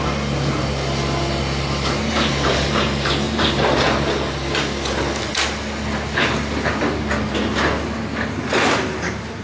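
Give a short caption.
Tracked hydraulic excavator's diesel engine running steadily while its grapple claw works a pile of brick and timber demolition debris. Irregular clanks and knocks of bricks and wood being moved sound over the engine hum.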